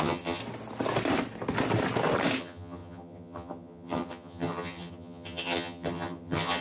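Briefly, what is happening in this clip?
Plastic packaging crinkling and small items clicking and knocking as a cupboard is cleared and restocked.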